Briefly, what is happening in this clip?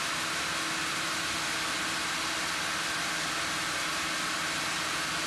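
Steady, loud hum of sawmill machinery, a band saw and hydraulic log carriage, running continuously with a constant low tone as a monkeypod log is carried along.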